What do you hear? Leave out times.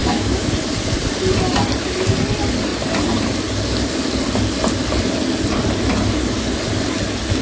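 Chopped onion and tomato sizzling in hot mustard oil in a kadai, with a spatula scraping and tapping against the pan now and then as it is stirred.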